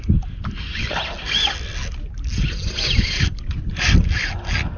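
Spinning reel and rod being handled just after a cast, close to the microphone: rubbing and irregular knocks from the reel mechanism.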